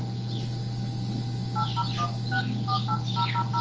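Smartphone keypad dial tones as a phone number is dialled: about ten short two-note beeps in quick succession, starting a little under two seconds in.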